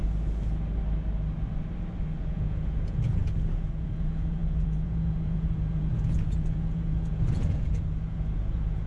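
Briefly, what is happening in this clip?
Semi-truck diesel engine running steadily while driving, heard from inside the cab as a low drone with road noise.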